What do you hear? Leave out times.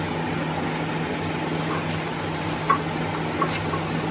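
A few light metal knocks as a ribbed cast side cover is handled and set against a bare diesel engine block.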